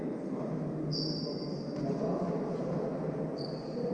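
Indistinct voices echoing in a sports hall, with two short high-pitched steady tones, one about a second in and another near the end, each fading within a second.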